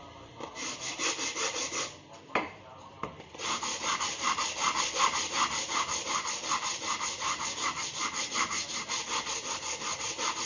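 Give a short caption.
A wooden board being sanded by hand.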